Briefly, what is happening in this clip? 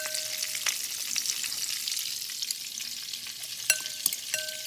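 Oil and butter sizzling and bubbling in a frying pan as they heat for deep-frying. Three short metallic clinks ring briefly over the sizzle.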